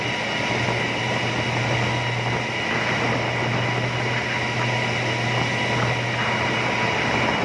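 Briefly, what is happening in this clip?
Outboard motor of a speedboat running steadily at speed, a constant low drone, with the rush of water from the churning wake.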